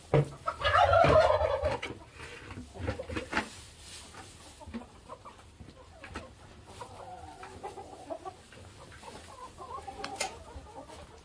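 Flock of hens clucking, with one louder squawking call about a second in and softer murmuring clucks after it. Two sharp knocks near the start.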